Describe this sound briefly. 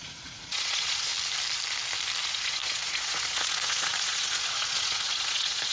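Chicken pieces sizzling and spitting as they brown in their own rendered fat in a non-stick frying pan.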